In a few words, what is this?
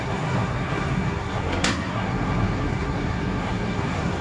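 tractor engine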